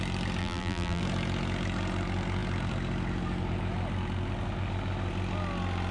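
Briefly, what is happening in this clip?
Massey Ferguson 9000 tractor's diesel engine running steadily with a low, even chugging beat as the tractor spins in place, its rear tyre churning a pit in loose soil.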